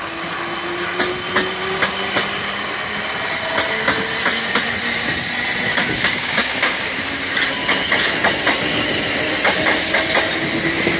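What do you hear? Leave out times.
Electric multiple-unit trains on the line.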